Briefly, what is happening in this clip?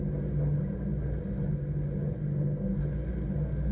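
Underwater treadmill for dog hydrotherapy running, heard through a submerged camera.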